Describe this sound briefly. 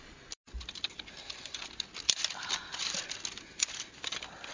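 Irregular run of sharp clicks, clinks and crackles, like things being handled.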